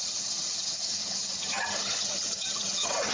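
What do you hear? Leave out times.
Chicken and onion-tomato masala sizzling steadily in oil in a metal pot, its water cooked off, while a slotted metal spoon stirs it, with irregular scrapes and a few sharp clicks of the spoon against the pot.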